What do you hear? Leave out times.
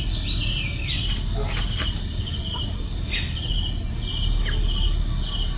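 Insects calling.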